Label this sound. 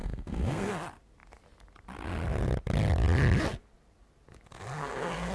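zipper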